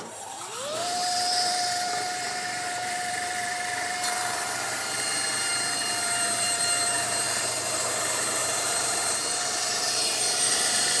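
Table saw switched on with a click, its motor spinning up to a steady whine; a few seconds later the blade starts ripping a board along the fence, adding a cutting rasp over the whine. Near the end the saw is switched off partway through the rip and the blade coasts down, its pitch falling.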